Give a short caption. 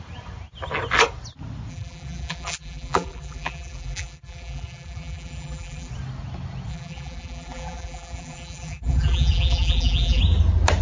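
Sharp plastic clicks and knocks as the air-filter covers on Briggs & Stratton mower engines are handled and snapped into place.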